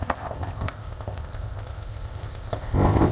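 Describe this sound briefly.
Dacia Duster 1.5 dCi diesel 4x4 creeping down a steep, rocky track, its tyres crunching and clicking over loose stones.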